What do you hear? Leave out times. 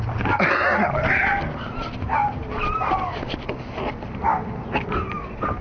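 Indistinct voices in a room, too unclear to make out.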